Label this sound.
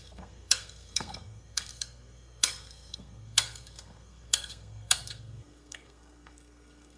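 utensil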